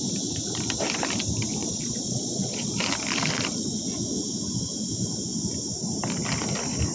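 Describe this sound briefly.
Steady high-pitched insect chorus of crickets.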